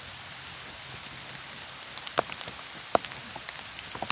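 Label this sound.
rain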